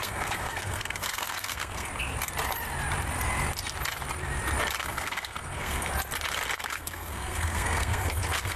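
Close-miked crunching of a crunchy packaged snack being chewed, mixed with crinkling of the plastic snack packet, over a steady low rumble.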